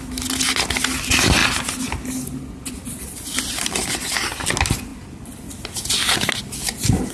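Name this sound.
paper pages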